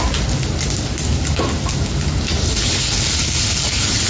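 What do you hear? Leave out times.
Wooden spatula scraping and clicking against a nonstick frying pan and a wooden bowl as chopped chilies go into hot oil with shredded young papaya, over the sizzle of stir-frying.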